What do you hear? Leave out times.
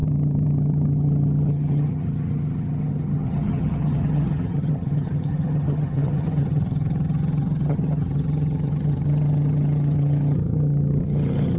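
Honda Monkey 125's single-cylinder four-stroke engine running steadily under way, heard from an onboard camera together with wind and road noise.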